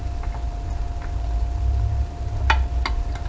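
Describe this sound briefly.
Irregular light metallic clicks and ticks of hand tools working on bolts and fittings.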